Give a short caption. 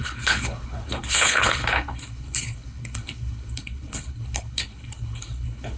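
Paper and sticker handling on a journal page: light fingertip taps and clicks as stickers are peeled and pressed down.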